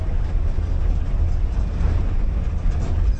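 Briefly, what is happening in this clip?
Bus running along the road: a steady low engine rumble with road noise.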